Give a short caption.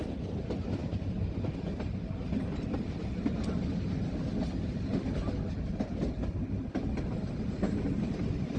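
Nilgiri Mountain Railway train running steadily, a constant rumble with wheels clacking over the rail joints, heard from inside a carriage.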